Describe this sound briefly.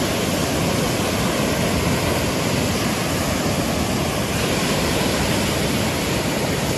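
Ocean surf washing steadily on a sandy beach, mixed with wind on the microphone, an even noise that is strongest in the low end and never breaks.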